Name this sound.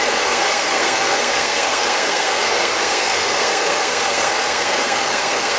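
hair dryer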